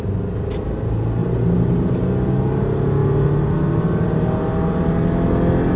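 Car engine revving as the car accelerates, heard from inside the cabin, its note climbing steadily in pitch over several seconds.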